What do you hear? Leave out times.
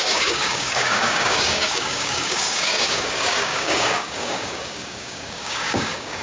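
Garden hose spray nozzle spraying water onto a car's body panels, a steady hissing spray that swells and dips as it is swept along the car.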